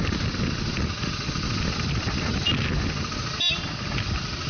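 Motorcycle engine running at road speed, mixed with wind buffeting the microphone as it rides. A brief sharp click about three and a half seconds in.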